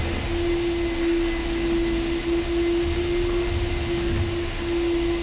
monday morning, inside and outside merge
Sonopoetic paths Berlin
Deutschland, European Union, 7 September 2015, ~10:00